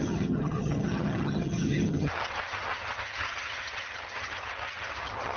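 Wind and water noise on an open skiff: a low wind rumble on the microphone that cuts off suddenly about two seconds in, leaving a steady hiss.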